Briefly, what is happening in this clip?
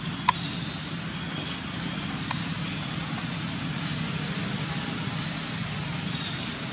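Steady low hum of a running motor-vehicle engine.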